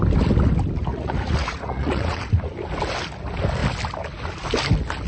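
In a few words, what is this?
wading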